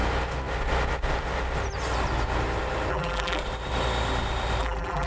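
Heavy tow truck's diesel engine running steadily with a deep, even rumble.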